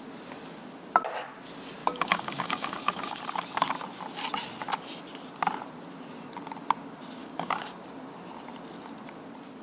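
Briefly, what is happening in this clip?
Wire whisk clinking against a glass mixing bowl in scattered taps as the batter is stirred. Later, flour goes into a fine mesh sieve and the sieve is tapped in a fast, even run of ticks to sift it into the bowl.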